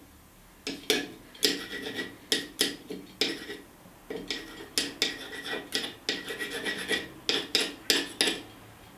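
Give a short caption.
Table knife sawing and a fork scraping against a rock on a plate.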